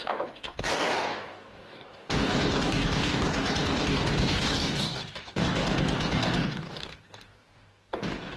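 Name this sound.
machine gun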